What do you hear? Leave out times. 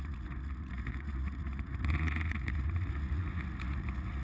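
Polaris RZR side-by-side's engine running steadily under way, with road noise.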